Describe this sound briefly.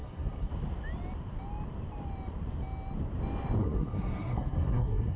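Paragliding variometer beeping.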